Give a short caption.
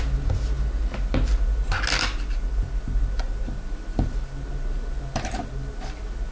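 Small metal parts of a half euro cylinder lock clicking and clattering as it is handled and taken apart by hand.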